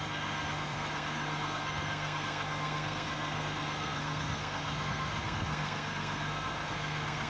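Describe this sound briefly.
Crane truck's diesel engine running at a steady, unchanging pitch, powering the hydraulic crane while it holds a motor yacht.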